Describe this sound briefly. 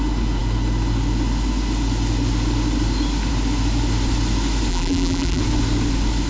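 A steady low hum and hiss.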